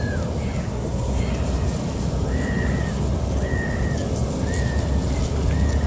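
A bird calling repeatedly: short, even, slightly arched notes at roughly one a second, over a steady low rumble.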